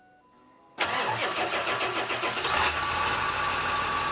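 Cold start of a 2000 Ford F-250 Super Duty's 7.3 L Powerstroke turbo-diesel V8, heard at the exhaust tip. The engine fires suddenly about a second in, pulses heavily for a couple of seconds, then settles into a steady idle.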